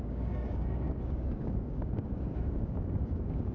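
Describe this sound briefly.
Austin Champ with its Rolls-Royce four-cylinder engine driving along, the engine and drivetrain running with a whine that rises and falls in pitch with the revs.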